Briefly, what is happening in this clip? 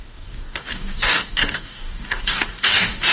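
Small metal clinks of parts being handled.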